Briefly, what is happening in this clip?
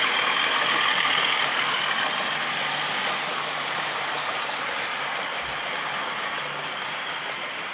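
Model trains running on the layout.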